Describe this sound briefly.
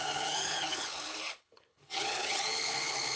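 Bosch 12 V cordless driver spinning a small hex-shank drill bit into a wooden drawer front, giving a steady high motor whine.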